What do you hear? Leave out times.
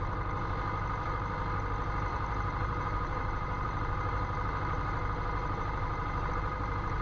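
International Harvester 844 XLA tractor's diesel engine running steadily as the tractor drives along, with a steady high whine over the engine.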